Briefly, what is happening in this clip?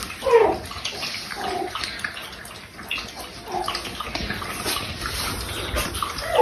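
Two-week-old Morkie puppies giving a few faint, short squeaks, several of them falling in pitch.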